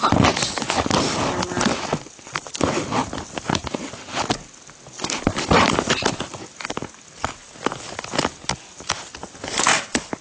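Handling noise from a tablet being picked up and set back in place: irregular knocks, taps and rustling scrapes against its microphone.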